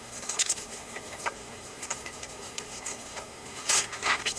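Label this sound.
paper towel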